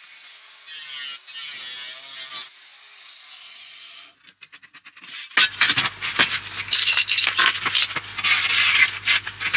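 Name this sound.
angle grinder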